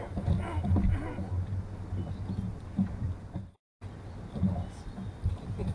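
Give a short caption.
A man's voice muttering "come on" while playing a fish, over a steady low rumble and scattered knocks of movement on a boat deck, with a short break where the sound cuts out.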